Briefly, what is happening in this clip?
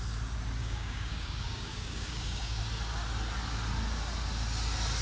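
Outdoor ambience.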